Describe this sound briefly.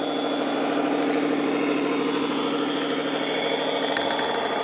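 Radio-controlled Scania tipper truck working.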